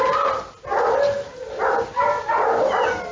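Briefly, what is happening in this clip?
A dog whining and yipping: a run of short, high-pitched cries, some drawn out and some clipped.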